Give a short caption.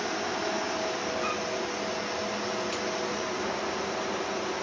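Bullard Cutmaster 42 vertical turret lathe running with its table turning: a steady mechanical hum and hiss with several held tones.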